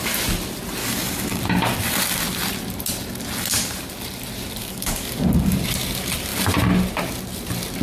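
Plastic shrink-wrap on a canvas board crinkling and crackling as it is cut with scissors and picked at by fingers, in scattered sharp crackles.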